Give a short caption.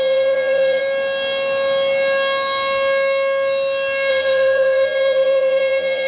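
ASC T-128 outdoor warning siren sounding a steady, unwavering tone for a routine test.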